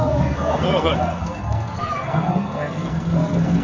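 Demolition derby cars' engines running together as a steady low drone, under the chatter of nearby spectators' voices.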